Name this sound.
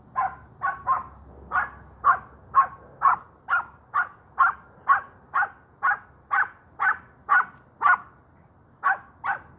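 dog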